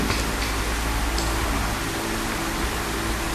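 Steady low electrical hum with faint hiss and a few weak clicks: the background noise of a home voice recording in a pause between words.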